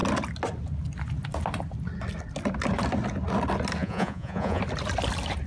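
Water pouring and splashing in a plastic tub as ice is handled in it, with scattered light knocks and clicks.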